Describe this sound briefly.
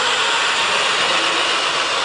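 Model trains running on the layout's track: a steady, even rolling noise with no breaks.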